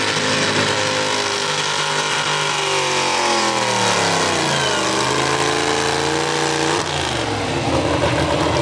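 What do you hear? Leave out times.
V8 engines of Hot Rod V8 class pulling tractors running at high revs under load as they drag a weight-transfer sled.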